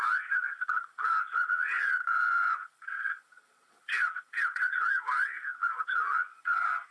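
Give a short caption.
Speech from a radio interview played back through a computer speaker, sounding thin and narrow-band.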